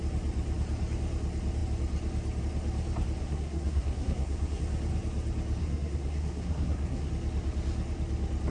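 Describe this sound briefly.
Corvette Stingray's 6.2-litre V8 idling steadily with an even low pulse while the power-retractable hardtop closes, a few faint mechanical clicks from the roof mechanism over it.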